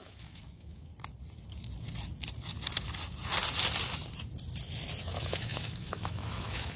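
Dry leaves and pine needles rustling and crinkling as a hand reaches under a pine log and pulls off clusters of mock oyster mushrooms. The sound starts after a moment of silence and is loudest about three and a half seconds in.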